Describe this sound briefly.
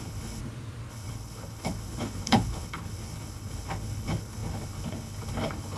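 Light, irregular metal clicks and taps of a screwdriver working at a gas strut's end fitting, freeing its metal clip to take the strut off a cabinet door.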